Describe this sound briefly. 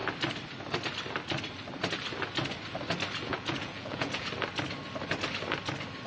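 Folder-gluer box machine running at production speed as corrugated board blanks feed through its belts and rollers: a steady mechanical rumble with a fast, even clacking.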